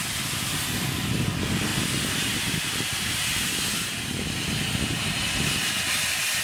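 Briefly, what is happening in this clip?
Steady steam hiss from the open cylinder drain cocks of the John Molson, a 2-2-2 steam locomotive built in 1971 as a replica of an 1848 engine, as it moves slowly forward.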